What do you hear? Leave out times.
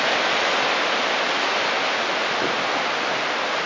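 Pacific Ocean surf breaking and washing over a rocky shoreline.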